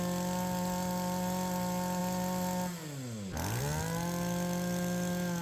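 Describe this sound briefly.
Stihl FS 2300 brush cutter's small 23 cc petrol engine running at high revs.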